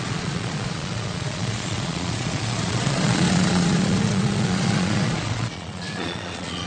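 Minibus engine running in street traffic, heard from inside the cabin: a steady low drone over road noise that grows louder midway, then cuts off about five and a half seconds in to a quieter background.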